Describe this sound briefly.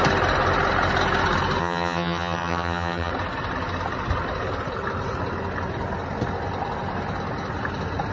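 A Scania R620's V8 diesel engine idles steadily.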